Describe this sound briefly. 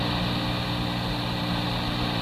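Steady tape hiss and low electrical hum of an old police radio dispatch recording during a long stretch with no transmissions.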